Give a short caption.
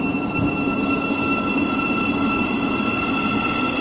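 Thameslink Class 700 electric multiple unit moving along the platform: wheels rumbling on the rails under a steady whine of several tones from its traction motors.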